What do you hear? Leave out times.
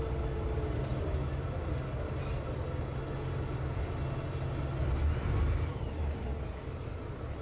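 VDL DB250LF double-decker bus heard from the upper deck, its engine rumbling as it pulls away and accelerates.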